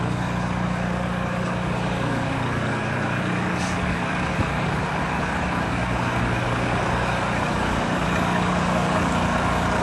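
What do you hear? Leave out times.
Renault T 460 truck's 11-litre straight-six diesel idling steadily.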